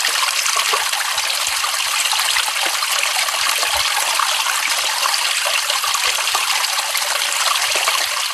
Small Creek/Brook
creek, water